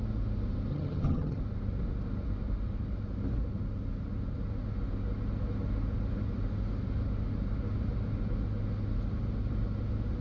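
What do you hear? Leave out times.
Car driving on the road: steady low engine and tyre rumble.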